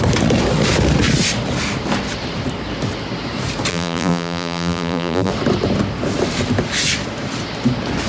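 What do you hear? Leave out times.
Scattered knocks, taps and rubbing as a C3 Corvette's leatherette door card is handled and pressed into place against the door.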